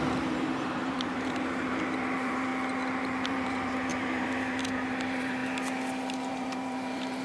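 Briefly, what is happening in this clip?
A machine's steady low hum, with scattered light clicks and taps.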